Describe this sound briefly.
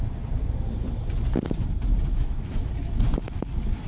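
Steady low rumble of a bus's engine and tyres heard from inside the moving bus as it drives through a road tunnel.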